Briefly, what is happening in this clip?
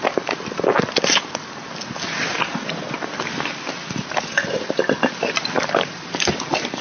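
Close-miked chewing of chocolate Oreo cream cake: irregular wet smacks and clicks of the mouth.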